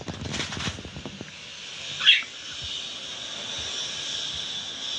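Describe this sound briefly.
Budgerigars calling.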